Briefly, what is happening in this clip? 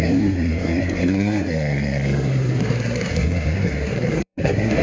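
Demolition derby car engines revving up and down over and over, several engines overlapping.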